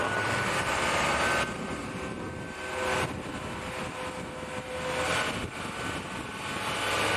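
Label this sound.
truck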